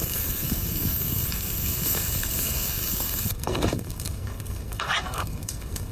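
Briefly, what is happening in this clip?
Onions and bell peppers frying in a small skillet, a steady sizzle that changes level in stretches, with scattered clicks of metal tongs stirring them in the pan.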